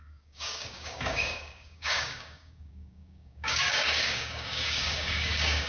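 Šprtec (button table hockey) pieces being struck and flicked across the board: a few short clicks and knocks, then a louder, longer burst of noise about three and a half seconds in.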